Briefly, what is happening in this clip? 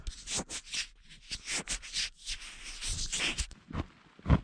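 Sleeping bag fabric rustling and scraping as it is handled and shifted about, in quick irregular strokes.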